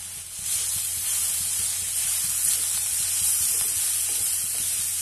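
Shredded cabbage, carrot and capsicum sizzling in a hot oiled kadhai while a spatula stirs the spices through them; the sizzle grows louder about a second in.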